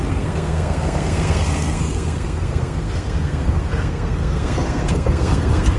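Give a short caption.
Tata heavy truck's diesel engine and road noise heard from inside the cab while driving at speed, a steady low rumble.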